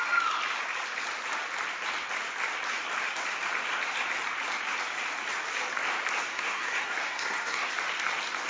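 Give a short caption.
Audience applauding steadily, with a few long, high held calls from the crowd.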